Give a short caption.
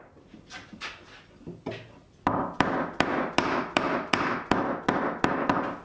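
Hammer striking a wooden block to drive glued-on new feet home onto old bench legs.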